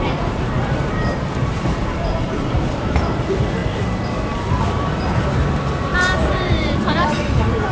Walking in the traditional market
Rode NT4+Zoom H4n
15 March 2012, ~10:00